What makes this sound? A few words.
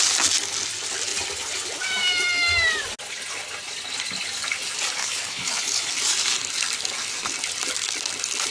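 animal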